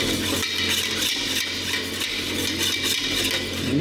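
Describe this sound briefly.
Wire whisk beating rapidly against the sides of a stainless steel mixing bowl, a fast clatter of strokes as oil is whisked into mustard to emulsify a vinaigrette.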